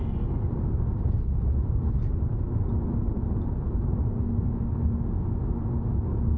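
Inside a diesel car cruising at highway speed: steady low road and engine rumble with a hum that fades in and out. One faint click about two seconds in.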